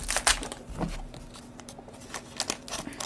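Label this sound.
foil wrapper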